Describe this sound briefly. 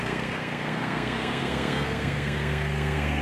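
Road vehicle engines running close by, among them a motorcycle and a three-wheeler auto-rickshaw. Their pitch rises and falls as they speed up and pass.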